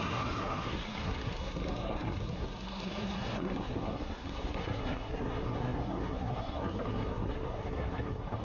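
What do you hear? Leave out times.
Motor scooter riding at road speed: a steady engine and road rumble under heavy wind noise buffeting the microphone.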